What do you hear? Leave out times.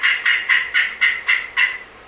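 Osage orange scratch box turkey call worked with an Osage striker, giving turkey-like notes. Scattered single notes alternate with three fast runs of many quick notes.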